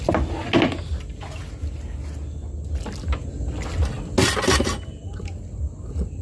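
Scattered light knocks and clinks, with one loud, brief clatter about four seconds in.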